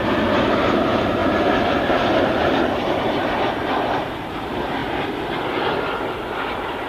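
Jet engines of a landing Airbus A321-111, a pair of CFM56-5B turbofans, heard as a steady jet rush that fades away as the aircraft moves off, dropping noticeably about four seconds in.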